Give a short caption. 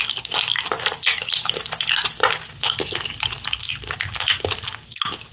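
Close-miked chewing of a persimmon-shaped Japanese wagashi sweet: a dense, irregular run of short mouth clicks and smacks.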